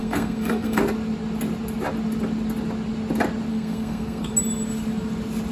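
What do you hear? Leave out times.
Scattered light clicks and knocks of metal being handled at a rusted steel wheel arch, over a steady machine hum.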